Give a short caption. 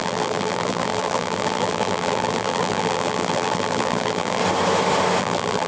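Refrigeration condensing unit running steadily with its 5 hp Copeland compressor pumping down against a shut suction valve, a constant mechanical hum with a fixed tone. The compressor is pulling the low side down poorly, which the owner puts down to bad valves.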